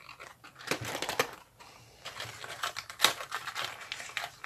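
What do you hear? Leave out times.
Folded origami paper crinkling and rustling as fingers pinch and shape a paper butterfly's crumpled wings, with irregular small crackles.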